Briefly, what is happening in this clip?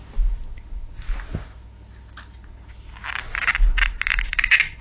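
A box of matches handled close to the microphone: scattered clicks, scratches and short rattling rustles as it is opened and matchsticks are taken out.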